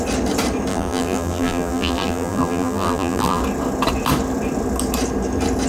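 Steady low hum of a running iMac G3 with a few sharp clicks, the loudest about four seconds in, as the Mac OS 8.6 installer opens.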